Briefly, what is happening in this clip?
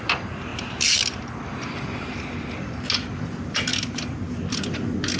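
Hand socket ratchet clicking in short, irregular strokes while the oil catch can's fasteners are loosened.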